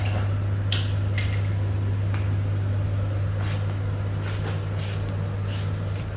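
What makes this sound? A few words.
photocopier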